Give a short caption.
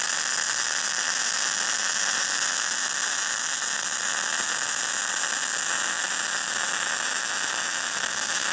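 MIG welding arc from a Hobart Handler 187 feeding .030 wire at near-maximum settings, a steady, even hiss as the torch pushes the puddle along a fillet joint on 3/8-inch steel plate.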